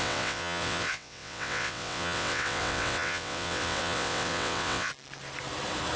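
Handheld camcorder noise: a steady hiss with scattered small clicks, and two sharp clicks about half a second in and about four and a half seconds in, each followed by a brief dip in level, from handling the camera and zooming it.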